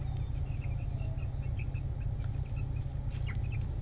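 Steady high-pitched drone of insects, with a few faint short chirps and a low steady rumble underneath.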